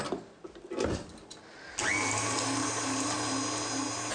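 Tilt-head stand mixer with a wire whisk: a few clanks as the head is lowered onto the steel bowl, then about two seconds in the motor starts with a brief rising whine and runs steadily, beating chilled crème pâtissière back to a smooth texture. Its sound changes slightly near the end.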